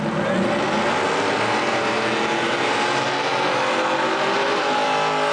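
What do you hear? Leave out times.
Two big-block Camaro drag cars doing burnouts: engines held at high revs over the noise of spinning, squealing tyres.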